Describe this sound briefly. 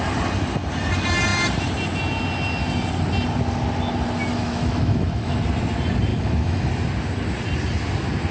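Jet airliner engines running as the plane comes in to land.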